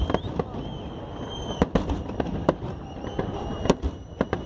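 Fireworks salute shells bursting overhead: a string of irregular sharp bangs, some close together, over a steady crackling background.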